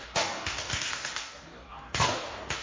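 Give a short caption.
Rapid bursts of blank gunfire from machine guns and rifles in a WWII battle re-enactment.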